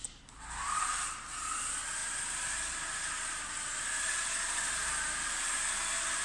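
Electric motor and gearbox of a WLtoys 12428 RC truck whining as it drives, coming up about half a second in and then running steadily, with a high hiss above the whine.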